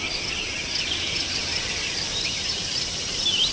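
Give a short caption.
Summer field ambience: a high insect chirp repeating rapidly and steadily, under many birds singing overlapping trills and phrases.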